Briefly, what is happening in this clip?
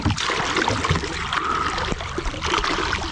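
Sea water splashing and sloshing from swimming strokes and kicks at the surface, a continuous run of small splashes.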